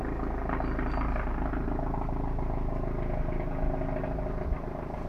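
Distant air ambulance helicopter, a Eurocopter-type, with a steady rotor thrum as it descends low over fields, apparently to land. A short hiss comes near the end.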